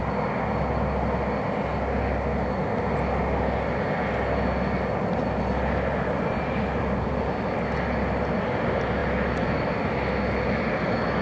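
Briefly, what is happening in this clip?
Steady running noise of a TaxiBot towing tractor pulling an Airbus A320-family airliner, under a low, unevenly pulsing rumble.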